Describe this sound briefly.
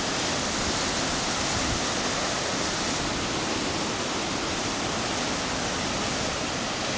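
Ocean surf breaking and washing over a rock shelf: a steady rush of white water.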